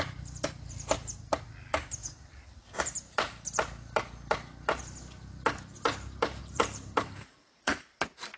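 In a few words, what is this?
knife chopping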